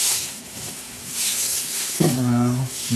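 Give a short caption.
Thin plastic bag crinkling and rustling in repeated bursts as it is handled and pulled.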